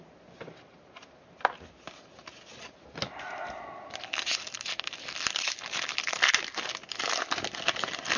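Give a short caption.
Baseball trading cards handled and flipped through by hand, with scattered sharp flicks of card stock.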